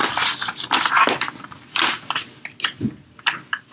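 Paper pages of a large picture book rustling and crackling in a run of irregular bursts as pages that have stuck together are pulled apart and turned by hand.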